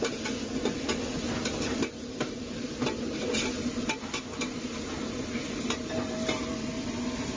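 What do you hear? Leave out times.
Spoon stirring sugar into water in a stainless steel container, with frequent irregular clinks and scrapes against the metal, over a steady hum.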